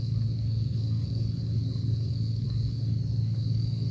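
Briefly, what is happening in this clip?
Crickets trilling steadily in one continuous high-pitched chorus over a steady low hum.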